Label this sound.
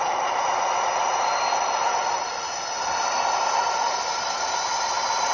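model locomotive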